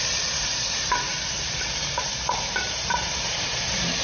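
Hot ghee with fried coconut pieces and cashews tipped from a frying pan into a pot of mango payasam, sizzling steadily. A wooden spatula knocks and scrapes against the pan about five times in the middle, each knock with a short ring.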